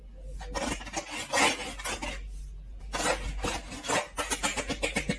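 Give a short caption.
Hard plastic pieces of a Schleich toy horse stable rubbing, scraping and clicking against each other as the roof panel and a wall section are handled and fitted.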